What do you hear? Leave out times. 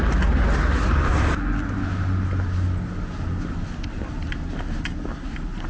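Street ambience.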